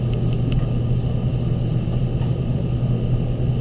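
Steady low hum of room or recording noise, with a few faint pencil strokes on paper in the first second.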